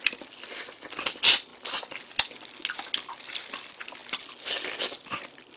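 Close-miked eating sounds of someone chewing and biting sauced pig's trotters (yangnyeom jokbal): irregular wet smacks, clicks and crunchy bites.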